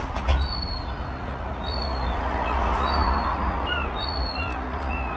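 A bird calling outdoors: a run of short, evenly repeated chirps, somewhat under two a second, over steady background noise that swells midway.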